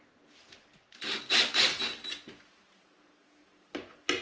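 DeWalt 20V cordless drill-driver run in several short trigger bursts, driving a screw through a steel light-fixture mounting plate into a plastic wall anchor, with a motor whine under the noise of the screw biting in. A few shorter bursts come near the end as the screw is snugged down.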